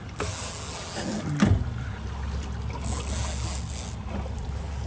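Suzuki outboard motor running low and steady, with water washing and hissing along the boat; a sharp thump about one and a half seconds in is the loudest sound.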